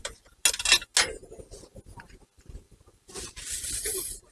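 A few sharp metallic clinks about a second in as a wire-mesh grill net is set onto a compact cassette gas stove, then a short rustling hiss near the end.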